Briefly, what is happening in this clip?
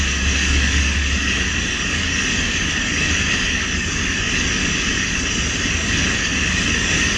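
Steady driving noise of a car at road speed: tyre and wind noise with a steady whine on top.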